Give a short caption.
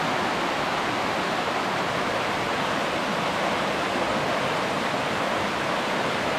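Rocky mountain stream running high after rain, its water rushing steadily over rock ledges and shallow rapids.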